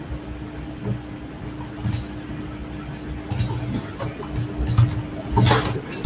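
Computer mouse clicks and key taps picked up by a laptop or headset microphone, about half a dozen scattered sharp clicks, some with a low thud, over a faint steady hum.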